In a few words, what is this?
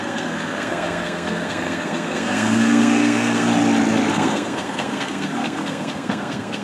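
engine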